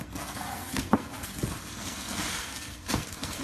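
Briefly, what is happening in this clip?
Corrugated cardboard box being torn open by hand: flaps pulled back and tissue paper rustling, with a few sharp knocks of the box.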